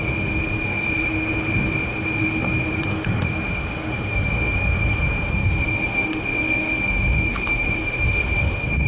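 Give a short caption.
PowerWind wind turbine running, heard from the foot of its tower: a steady high-pitched whine over a low hum.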